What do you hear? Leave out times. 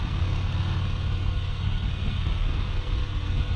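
2008 Yamaha Roadliner (XV1900) air-cooled V-twin running steadily at highway cruising speed, with a steady rush of wind and road noise over it.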